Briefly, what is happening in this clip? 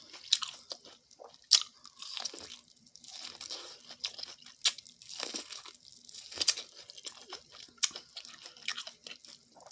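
Close-miked eating of corn on the cob: crunchy bites, chewing and wet mouth clicks at irregular intervals.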